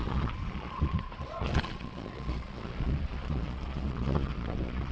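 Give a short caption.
Mountain bike riding a rough dirt forest trail: tyre rumble and rattle from the bike, with wind buffeting the handlebar-mounted microphone.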